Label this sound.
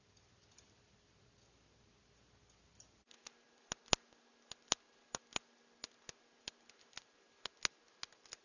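knitting machine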